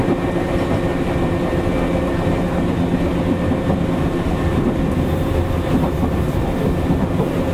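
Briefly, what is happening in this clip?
Tokyu 8500 series electric train heard from inside a motor car while running at a steady speed: a constant drone of traction motors and gearing, with a few light clicks from the wheels over rail joints.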